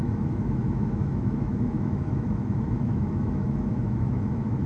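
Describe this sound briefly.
Steady low engine and air noise inside the cabin of a Boeing 737 moving on the ground, even in level throughout.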